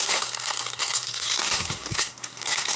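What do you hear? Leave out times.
Clear plastic shrink-wrap on a cardboard trading-card hanger box crinkling and crackling irregularly as it is peeled off and crumpled, along with the handling of the cardboard box and its paper card sleeve as they are opened.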